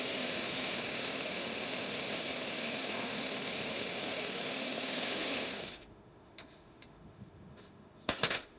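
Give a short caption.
Toyan nitro model engine in a 15-inch gauge Wickham trolley running fast and steady, revved briefly up and back down a few times.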